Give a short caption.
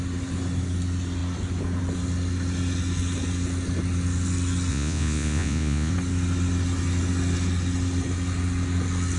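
An engine running steadily.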